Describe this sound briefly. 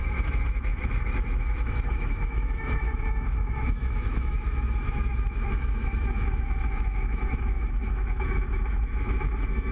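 Open-top Cobra roadster cruising at steady road speed: its engine runs with a steady drone under road noise and heavy wind rumble on the microphone.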